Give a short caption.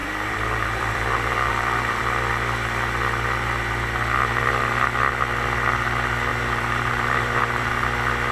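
Dominator gyroplane's rear-mounted pusher engine running while taxiing.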